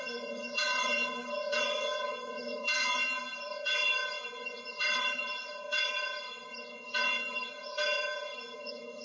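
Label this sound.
church bell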